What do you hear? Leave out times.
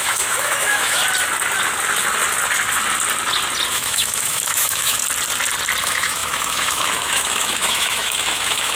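Small electric motor of a homemade cardboard toy car running as the car drives over concrete and gritty ground: a faint, steady crackling hiss.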